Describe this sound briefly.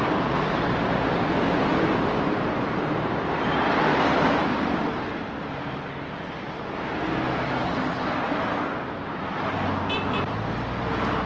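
Road traffic.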